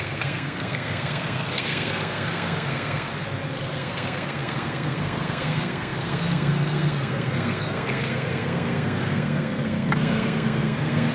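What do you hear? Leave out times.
Hands scrubbing shampoo lather through wet hair at a salon washbasin, with water trickling and a steady low hum underneath.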